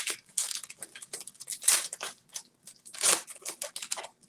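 Foil wrapper of a Yu-Gi-Oh booster pack crinkling and tearing as it is pulled open by hand. It comes as a run of short crackly bursts, the loudest about two seconds and three seconds in.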